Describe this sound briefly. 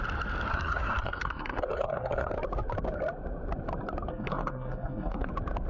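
Small waterfall's loud, steady rushing roar.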